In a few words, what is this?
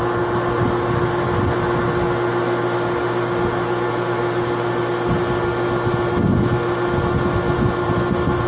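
motor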